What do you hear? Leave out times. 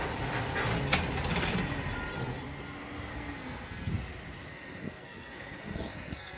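Diesel Peterbilt 520 refuse truck with an Amrep automated side-loader running while the arm lifts and dumps wheeled carts, with repeated bangs as the carts are emptied into the hopper.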